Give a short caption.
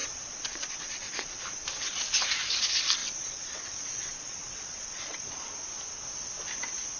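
White chalk pastel scratching over black paper.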